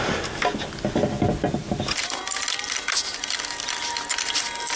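Scattered light clicks and taps of hands fitting small parts, a fuel tank and hose, in place, much more frequent after about two seconds.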